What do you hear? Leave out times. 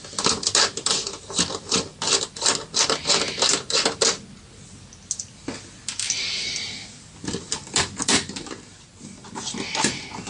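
Irregular clicks, taps and light clatter of plastic and metal parts as a Dell Studio 1535 laptop is worked on by hand and with a screwdriver, with a few sharper knocks along the way.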